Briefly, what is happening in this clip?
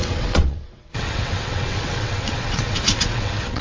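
Car heard from inside the cabin: a steady low rumble with scattered clicks and knocks.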